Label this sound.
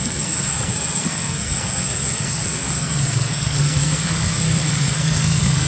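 engine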